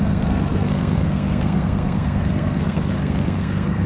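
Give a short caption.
A boat's engine running with a steady low hum, with a steady hiss of wind over the microphone.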